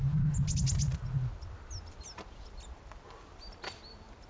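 Small birds chirping: short, high chirps scattered throughout. A low rumble is the loudest sound in the first second and a half, then fades out.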